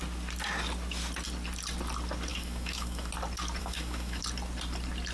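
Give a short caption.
Close-up sounds of eating: chewing and biting into cheesy garlic-style bread, with scattered small clicks of a knife and fork against a plate.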